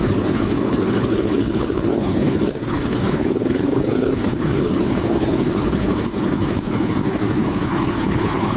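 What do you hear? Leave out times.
Kawasaki Ninja 300's parallel-twin engine running under way, heard from the rider's position with a steady wind rumble on the microphone.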